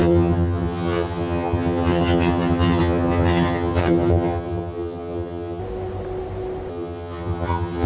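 Thyssen elevator's stainless steel car doors sliding open at a landing: a loud clunk at the start, the door operator rumbling for about three seconds, and a knock as the doors reach full open about four seconds in, followed by a steady low hum.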